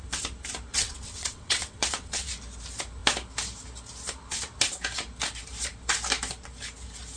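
A deck of tarot cards being shuffled by hand: a run of quick, irregular soft clicks and flicks of card against card, over a low steady hum.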